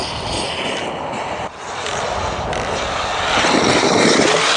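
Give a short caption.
ARRMA 8S brushless electric RC trucks running over loose dirt: a steady rush of motors and tyres.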